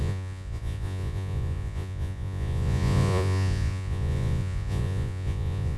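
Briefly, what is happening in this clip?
Motorcycle engines running at a low, steady throb.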